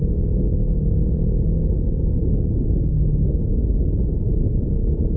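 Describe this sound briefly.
Kawasaki Ninja 300's parallel-twin engine through a custom aftermarket exhaust, heard from the rider's seat while riding at a fairly steady throttle.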